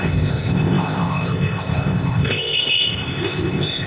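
Busy street noise: a steady low traffic rumble with a thin high whine running under it, and a short horn toot about two and a half seconds in.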